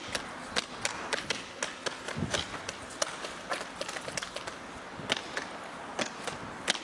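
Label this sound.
knocks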